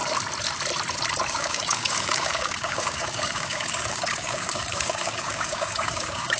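Water trickling steadily, a continuous fine splashing and bubbling.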